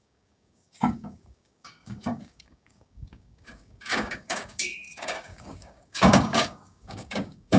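Steel mesh gate clanking and rattling in a series of irregular metallic knocks, the loudest about six seconds in.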